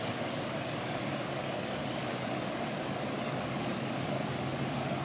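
Steady drone of a high-speed passenger boat's engines with the rush of water from its wake as it passes.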